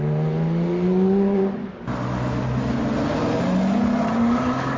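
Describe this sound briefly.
Performance car engines revving and accelerating away one after another, each climbing in pitch through the gears with short drops at the shifts. The sound changes abruptly from one car to the next several times.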